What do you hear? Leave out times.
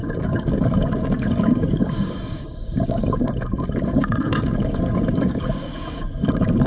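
Scuba regulator breathing, close to the camera.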